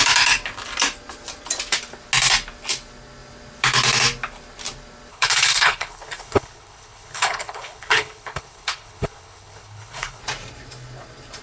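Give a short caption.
Backsaw cutting dovetails in a pine board, with a few long rasping strokes.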